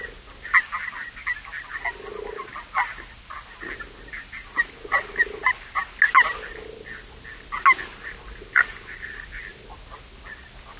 (HYDRO) Frogs in the deep
Mating season in this pond full of frogs. Hydrophones were thrown deep into the pond. Croaking and squeaking. Some gain and cleanup applied in iZotope RX.
Stereo recording made with JrF d-series hydrophones into a Tascam DR-100mkiii thru Hosa MIT-129 Hi-Z adapters.